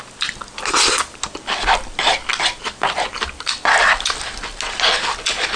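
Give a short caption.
Close-miked crunching and chewing of a salmon poke bowl's fresh lettuce and vegetables, bite after bite in an uneven rhythm.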